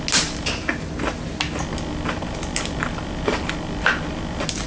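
Biting into a chocolate bunny with a crunchy malt centre: a sharp snap about a third of a second in, then sparse small crunchy clicks of chewing and of its foil wrapper being handled.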